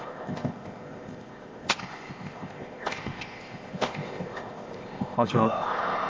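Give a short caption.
A badminton rally.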